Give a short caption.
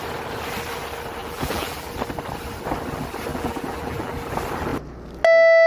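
Wind and sea noise aboard a fishing boat.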